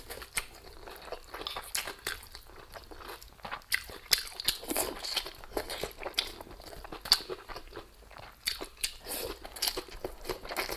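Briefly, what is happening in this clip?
Close-miked chewing with many sharp, crisp crunches as raw green chili peppers and bamboo shoots are bitten and chewed.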